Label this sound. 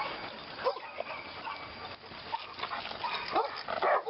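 dog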